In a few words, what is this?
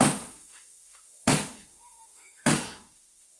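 metal impact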